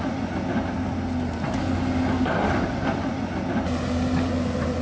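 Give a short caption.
Hyundai crawler excavator's diesel engine running steadily under load as it digs.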